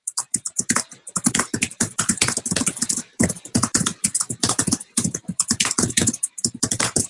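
Fast typing on a computer keyboard: a dense run of key clicks with a few brief pauses.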